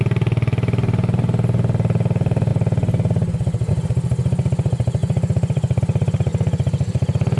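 Small motorcycle engine running loud and steady, its exhaust pulses closely spaced; the engine note changes about three seconds in.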